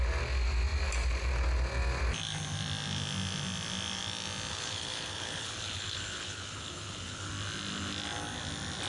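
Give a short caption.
RS550 12 V DC motor in a homemade PVC hand mixer, spinning a bicycle-spoke whisk with a steady whir.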